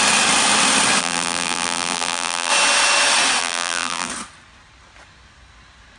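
Chainsaw carving into a thick bonsai trunk at full speed, then released about four seconds in: the motor winds down in a falling whine and stops. A faint click follows shortly after.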